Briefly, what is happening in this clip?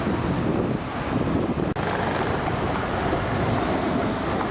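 Berlin low-floor trams in street running. First a tram pulls away from a stop, its drive whining upward in pitch under a high steady tone.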